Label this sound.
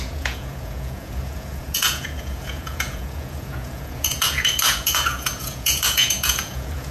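ladle and wok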